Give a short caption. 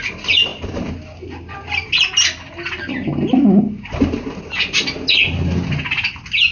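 Pigeons' wings flapping and fluttering in repeated short flurries of quick strokes throughout.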